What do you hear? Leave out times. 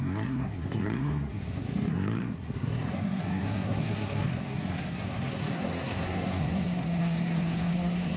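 Classic cars' engines idling and rumbling as they creep past one after another in a slow line.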